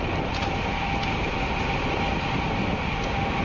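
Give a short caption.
Wind rushing over a bike-mounted action camera's microphone while a bicycle is ridden at speed: a steady, loud rumble with a constant thin whine running through it.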